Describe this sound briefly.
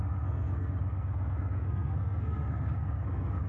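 Harbour launch's engine running steadily, heard from on board as a constant low drone with a faint steady whine above it.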